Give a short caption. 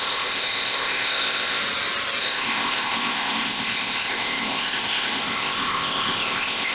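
Electric angle grinder running with an abrasive disc pressed against rusted steel, stripping rust and paint from a tractor wheel rim.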